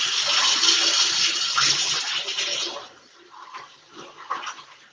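Kitchen tap running while hands are washed under it, shut off about three seconds in, followed by a few faint knocks.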